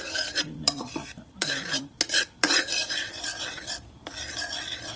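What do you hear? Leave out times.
A metal spoon stirring margarine around a metal wok. It starts with a few light taps.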